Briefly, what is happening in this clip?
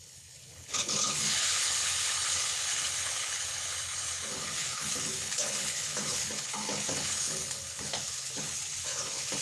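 Tomato-onion masala and drumstick pieces frying in a metal kadai, stirred with a metal spatula that clicks and scrapes against the pan.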